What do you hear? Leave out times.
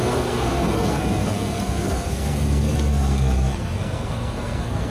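Off-road 4x4's engine revving hard as it drives through a shallow river, over the rush of water spray.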